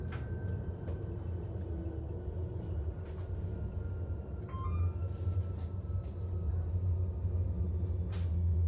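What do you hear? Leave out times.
Tram heard from inside while it slows to a stop: a running rumble with an electric whine that falls steadily in pitch until the tram halts.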